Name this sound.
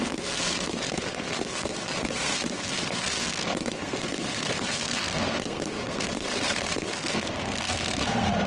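fireworks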